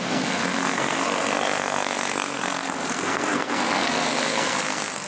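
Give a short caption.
Several racing go-kart engines running together, their pitch rising and falling as the karts lap and pass.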